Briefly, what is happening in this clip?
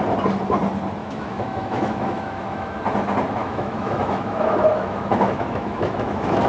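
JR Kyushu 305 series electric train running, heard from inside a motor car: steady tones from its Hitachi VVVF inverter and permanent-magnet synchronous motors, over running noise and irregular clicks of the wheels on the rails.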